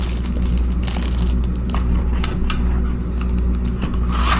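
Scattered light crinkles and clicks of a foil snack wrapper being handled.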